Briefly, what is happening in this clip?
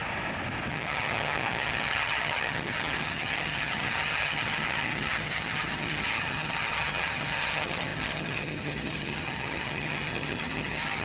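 Airbus A319CJ's twin IAE V2500 turbofans at takeoff thrust, heard from behind during the takeoff roll and climb-out. The engine noise is steady.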